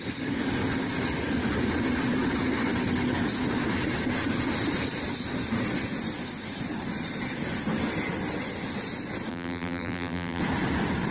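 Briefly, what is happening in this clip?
Freight train wagons rolling past close by: a steady loud rumble of steel wheels on the rails, with rhythmic clickety-clack from the wheelsets.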